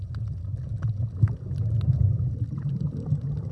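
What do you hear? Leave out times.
Muffled underwater sound of sea water picked up by a submerged camera microphone: a low rumbling and gurgling that swells and fades, with a few brief low thumps.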